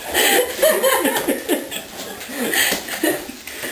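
A few teenagers laughing and chuckling together, with bits of talk mixed in.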